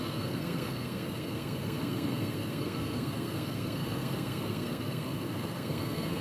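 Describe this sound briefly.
Webasto Thermo Top V diesel-fired heater running: a steady roar from its burner and combustion fan, with a thin high whine over it.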